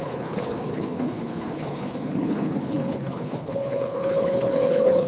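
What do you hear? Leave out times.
Scania L94UB bus heard from inside the saloon while under way: steady engine and road noise with a whine from the drivetrain and ZF automatic gearbox that rises and falls in pitch.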